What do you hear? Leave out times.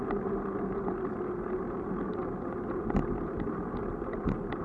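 Bicycle riding along a woodland path.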